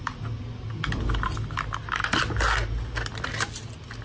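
Fingers picking at and peeling the foil seal off a plastic jar of hair cream: a run of small clicks and crinkles, with a longer tearing rustle about two and a half seconds in.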